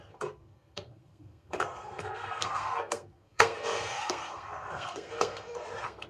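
Metal spoon stirring and scraping a thickening cornflour-and-sugar halwa mixture around a pan, a wet swishing scrape with several sharp clicks of the spoon against the pan.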